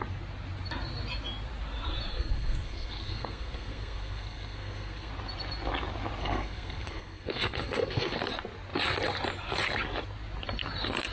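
Crinkling and rustling of a foil-lined dehydrated meal pouch with a long spoon stirring and scraping inside it: dense runs of sharp crackles over the last four seconds. Before that, a quieter stretch in which hot water is poured into the pouch from a metal mug.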